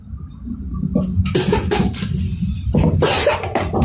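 A man coughing, in two short bouts, about a second and a half and three seconds in.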